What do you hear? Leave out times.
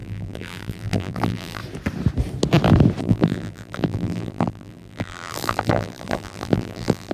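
A picture book being handled and opened by hand, its pages turned: irregular taps, scrapes and rustles of paper and cover.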